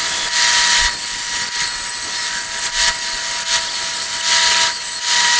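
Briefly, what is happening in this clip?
Band saw running with a steady motor whine while its blade cuts a thin sheet along a traced line. The cutting noise swells and eases as the piece is fed and turned.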